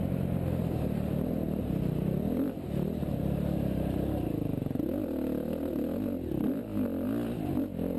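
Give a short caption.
2011 KTM 350 XC-F's single-cylinder four-stroke engine under race throttle, heard from the rider's helmet, its pitch climbing and dropping over and over as the rider accelerates, shifts and backs off.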